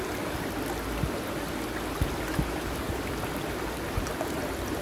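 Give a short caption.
Shallow, fast stream of water rippling and splashing over rocks and pebbles.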